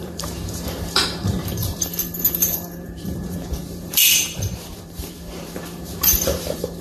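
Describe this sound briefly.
A young dog whimpering softly while being stroked, with a few short clicks and rustles in between.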